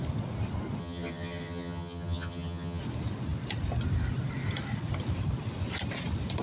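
Small dog's metal collar tags jingling in a few sharp clinks, the loudest near the end, over a faint low wind rumble on the microphone.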